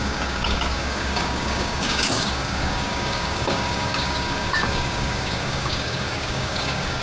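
Kitchen work sounds over a steady hum of kitchen equipment: scattered clinks and knocks of utensils, ceramic and steel bowls being handled. The sharpest clink comes about two seconds in.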